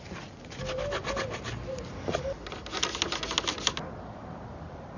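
A cloth rubbing and scrubbing a plastic keyboard housing: faint scratchy wiping with a quick run of clicks about three seconds in. It stops abruptly at about four seconds.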